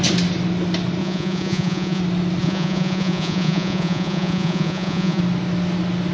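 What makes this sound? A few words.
machine hum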